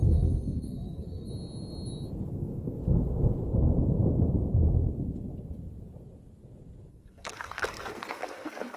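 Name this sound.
thunder and waves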